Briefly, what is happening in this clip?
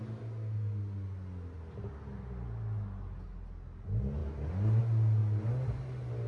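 Exhaust of a 2017 Audi Q3's 2.0-litre turbocharged four-cylinder, with the rear muffler deleted and the factory converter and resonator kept, close at the tips as the engine is revved.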